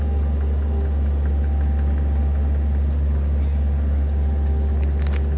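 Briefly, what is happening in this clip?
Mini excavator's diesel engine running steadily as the machine crawls up a steep dirt slope.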